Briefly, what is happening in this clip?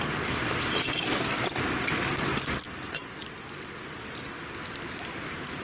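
Small metal clicks and clinks as a compact Primus 224 canister stove is drawn out of its fabric pouch and its folding pot-support arms are opened, with rustling of the pouch.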